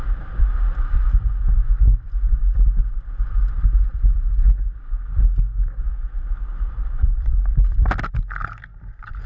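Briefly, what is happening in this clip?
Downhill mountain bike rattling and knocking over rough dirt trail at speed, under a constant wind rumble on the microphone.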